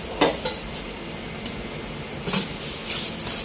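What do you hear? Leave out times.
Wooden spatula stirring and scraping thick blended rendang spice paste frying in oil in a nonstick wok.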